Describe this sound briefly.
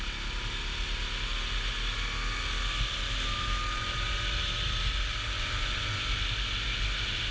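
Go-kart engine running at racing speed, its pitch rising and falling as the kart brakes and accelerates through the corners. Underneath are a heavy wind rumble on the microphone and a steady hiss from the wet track.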